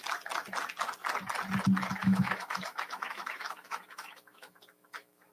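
Small audience applauding, the clapping thinning out and dying away about four and a half seconds in.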